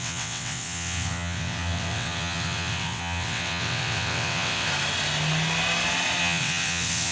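Toyota Corolla GLi petrol engine running, its pitch rising and falling as the revs go up and down.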